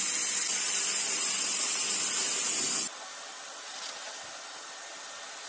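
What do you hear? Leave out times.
Cordless drill running steadily, boring a 38 mm Forstner bit through plywood.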